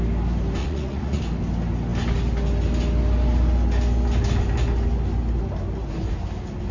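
Iveco Urbanway 18 Mild Hybrid articulated city bus under way, heard from inside the cabin: a steady low drivetrain rumble with a faint whine and light rattles.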